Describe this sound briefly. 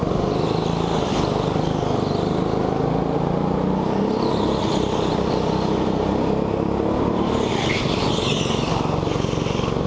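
Petrol go-kart engine running hard, its pitch rising and falling as the kart accelerates and slows through the corners, with repeated high-pitched tyre squeal.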